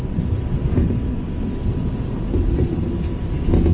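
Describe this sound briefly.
Interior running noise of a Chongqing Line 3 straddle-beam monorail car in motion: a steady low rumble of the rubber-tyred train travelling along its elevated beam.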